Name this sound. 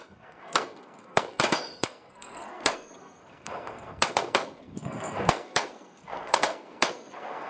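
handgun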